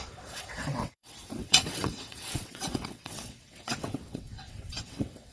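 Short-handled hoe scraping and chopping dry soil, pulling earth over a straw-lined pit of radish greens buried to ferment into sinki. Irregular scrapes and knocks, with one sharp knock about one and a half seconds in.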